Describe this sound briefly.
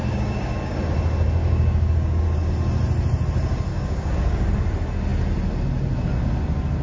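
Diesel freight train running past.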